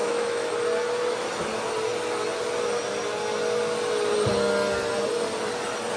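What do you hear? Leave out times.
Bagless upright vacuum cleaner running steadily while pushed back and forth over low-pile carpet, its motor hum holding a steady pitch that wavers slightly with each stroke.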